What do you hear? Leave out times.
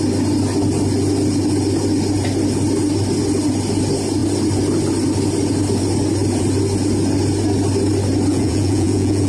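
Airliner cabin noise during the climb after takeoff: the steady drone of the jet engines and rushing air, with a constant low hum.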